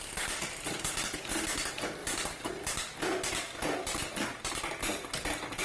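Bicycle drivetrain turned by hand on a workstand: the chain running over the rear cassette and derailleur pulleys with a dense, rapid clicking and rattling as the gears are shifted. The shifting works well as set up at the factory.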